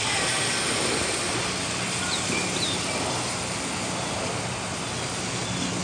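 Steak, eggs and bologna sizzling in cast iron skillets over the lit burners of a two-burner Camp Chef propane stove: a steady hiss, with a low steady hum joining in about a second in and a few faint high chirps.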